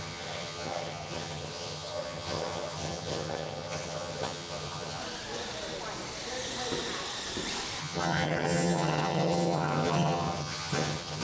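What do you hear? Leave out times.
Echoing indoor hall noise with a murmur of distant voices and faint rising and falling whines of electric RC trucks on the track.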